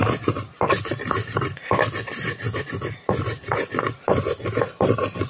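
Spices being ground by hand on a flat stone slab (silauto) with a hand-held grinding stone (lohoro). Stone rubs and rolls over stone, with a sharp knock of stone on stone every half second to a second.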